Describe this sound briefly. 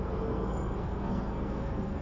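Solaris Urbino 12 III city bus under way: its diesel engine running with the whine of its ZF automatic gearbox, the whining tones coming and going and shifting in pitch as the bus changes speed. A few brief knocks sound over it.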